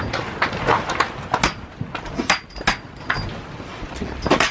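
Tent poles and shelter fabric being handled during pitching: irregular clicks, knocks and rustling, the loudest knock about four and a half seconds in.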